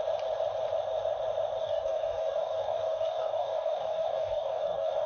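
Toy RC bulldozer giving off a steady, wavering hum, with a few faint ticks on top.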